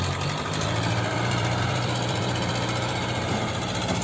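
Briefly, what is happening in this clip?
Diesel engine of a small mobile crane running under load as it drives through mud, its pitch rising and falling in steps.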